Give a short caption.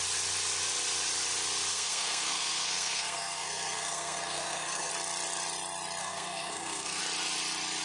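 A homemade circular-blade sawmill, modelled on a Lucas Mill and driven by a twin-cylinder engine, runs steadily under load while its blade cuts through a log with a loud hiss.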